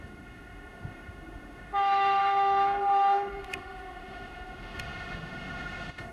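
Horn of twin WAG-5 electric locomotives sounding one blast of about a second and a half, starting about one and a half seconds in and swelling once more before it stops. Under it runs the steady low rumble of the approaching locomotives.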